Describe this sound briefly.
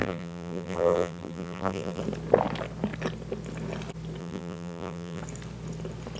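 Close-miked eating of meat-sauce spaghetti: wet chewing and smacking.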